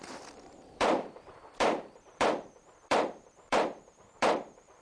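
Pistol shots: a steady string of seven single shots about two thirds of a second apart, starting about a second in, the last one right at the end.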